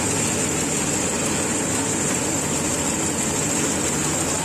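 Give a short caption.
ACE track-type combine harvester running while harvesting. Its engine and machinery make a steady, loud mechanical noise with a constant high whine on top.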